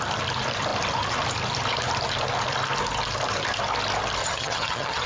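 Water trickling and splashing steadily as it spills from the spouts of a small homemade tabletop waterfall fountain into its basin, fading in at the start.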